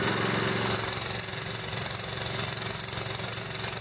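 Small gasoline engine running steadily, driving the dredge's high-pressure water pump that feeds the jet-propulsion hoses. It is a little louder for the first second, then settles lower.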